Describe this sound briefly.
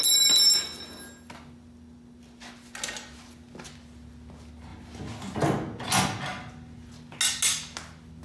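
Scattered knocks, clicks and rustles of hands working on a steel car frame rail: a paper template being handled, a tape measure, and locking pliers being clamped onto the rail.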